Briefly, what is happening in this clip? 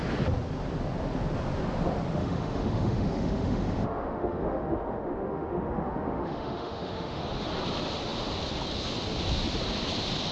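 Rushing, churning whitewater of a fast river standing wave heard up close, with wind buffeting the microphone. The sound is steady and loud, and its character shifts abruptly a few times.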